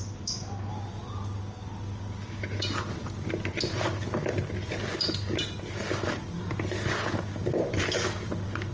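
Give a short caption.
A hand tossing and squeezing seasoned raw potato strips in a plastic bowl.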